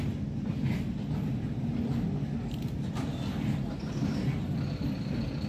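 Goods train rolling past: flat wagons loaded with steel rods and open box wagons, giving a steady low rumble of wheels on track with a few faint knocks.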